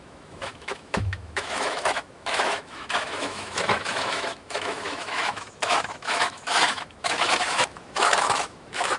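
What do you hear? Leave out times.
A wide steel spatula scraping and smoothing wet cement on a board: quick, irregular strokes with two dull knocks.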